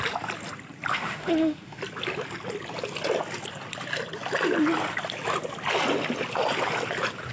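A hand dabbling in shallow floodwater, making small, irregular splashes and trickles.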